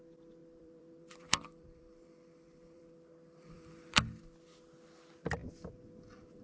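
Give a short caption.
Steady hum of a bass boat's electric trolling motor, broken by four short sharp knocks.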